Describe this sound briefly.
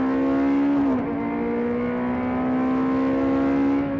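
GT3 race car engine heard from inside the cockpit, revving hard through the gears.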